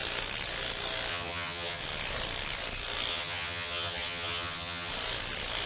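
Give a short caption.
Hand-held power grinder running steadily with a bright hiss as it cuts into the carving material.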